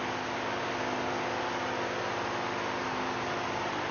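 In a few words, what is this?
rushing noise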